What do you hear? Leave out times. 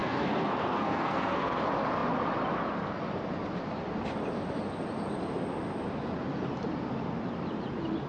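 Night-time city street traffic: a steady rush of passing cars and road noise.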